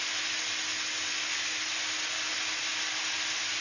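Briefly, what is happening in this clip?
Sawmill band saw cutting lengthwise through a log: a loud, steady hissing rasp over a constant machine hum, changing abruptly in character several times.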